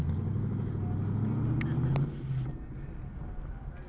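A car engine running, its low note rising slightly and then fading out after about two and a half seconds. Two sharp clicks come about two seconds in.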